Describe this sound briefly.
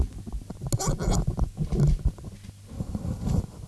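Handling noise from a headset microphone being taken off and fitted: rustling, scraping and knocking on the mic.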